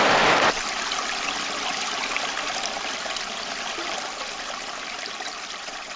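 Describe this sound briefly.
Floodwater of the Shilabati River rushing over rocky rapids as a steady, even rush.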